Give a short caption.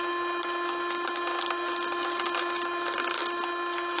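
Irregular clicks, snaps and knocks of plastic and metal laptop parts being handled as an HP laptop is taken apart: case panels unclipped and the motherboard lifted out of the chassis.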